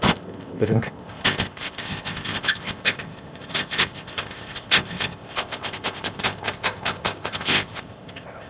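Scissors snipping through thin perforated aluminum sheet: a quick, irregular string of sharp metallic snips, about three a second.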